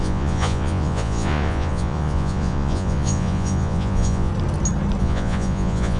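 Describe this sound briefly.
Street ambience while walking a city sidewalk: a steady low rumble of traffic and passing cars.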